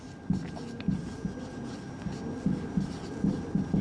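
Marker pen writing on a whiteboard: a series of short, faint strokes as letters and numbers are drawn.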